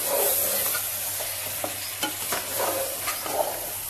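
Chicken, potatoes and tomato paste sizzling in a metal pot on the stove while being stirred, with irregular scrapes and clicks of the spoon against the pot. The steady sizzle is the masala frying down before water is added.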